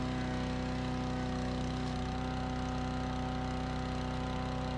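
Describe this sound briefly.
Wood chipper's engine running steadily at one even speed.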